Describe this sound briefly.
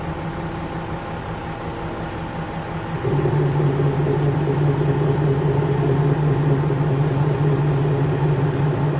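Minamiaso Railway MT-4000 series diesel railcar pulling into the platform, its wheels clicking on the rail joints and squealing as it brakes to a stop. A few short sharp noises follow.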